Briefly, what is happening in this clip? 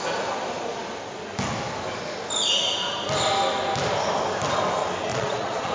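A basketball bouncing on a gym floor during play, among many voices calling and chattering across a large indoor gym hall.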